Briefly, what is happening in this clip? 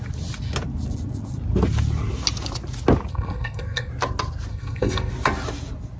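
Scattered metallic clicks and light scraping of a small screwdriver levering between a front brake pad and the caliper, easing the pistons back.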